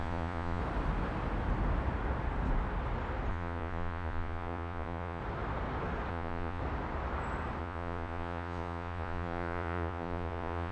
Campolide, Portugal - Horta da Rua A
Rua A, Serafina, Lisbon
21 October, 15:38